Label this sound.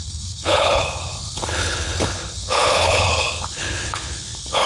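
breathing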